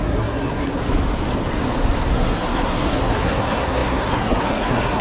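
Wind buffeting the microphone: an even, rushing noise, heaviest in the low end.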